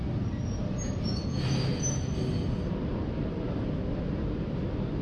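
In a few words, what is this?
electric locomotive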